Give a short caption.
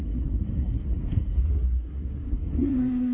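Cabin noise of an Airbus A320neo landing: a steady deep rumble of engines, airflow and runway.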